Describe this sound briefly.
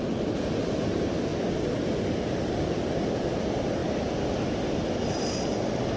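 Steady low rushing noise of a fast-flowing river, with no pauses or changes.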